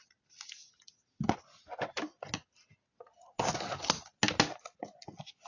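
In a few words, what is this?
card pack wrapper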